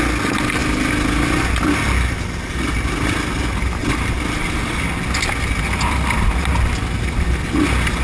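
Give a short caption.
Off-road motorcycle engine running at low speed along a rocky trail, with short knocks as the bike jolts over stones.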